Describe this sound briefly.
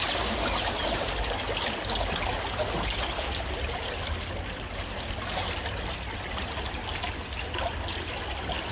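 River water flowing fast after heavy rain: a steady trickling, with many small splashes, over a steady low rumble.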